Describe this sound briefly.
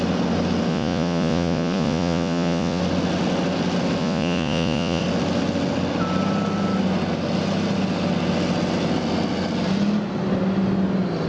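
Heavy diesel engines of a Caterpillar crawler bulldozer and a tracked excavator running steadily under load while the dozer is stuck in mud.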